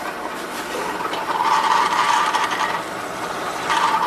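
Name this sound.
drill press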